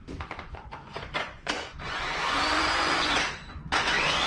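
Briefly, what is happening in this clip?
Cordless drill with a 10 mm bit opening up a slightly misaligned bolt hole through steel angle and frame plate. It runs in three bursts with a high whine.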